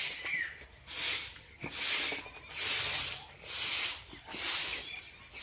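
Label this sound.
broom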